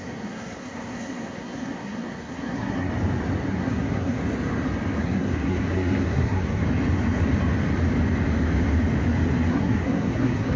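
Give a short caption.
Double-stack intermodal freight cars rolling past at speed.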